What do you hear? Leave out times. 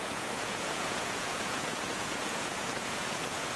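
Heavy rain hitting an umbrella so hard it comes through, over the rush of a flooded creek running in rapids. A loud, steady, even noise throughout.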